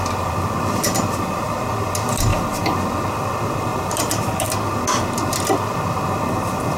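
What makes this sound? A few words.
knitting machine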